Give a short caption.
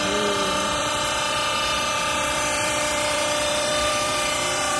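Hydraulic power unit of a vertical baler running: electric motor and pump giving a steady hum with a constant whine.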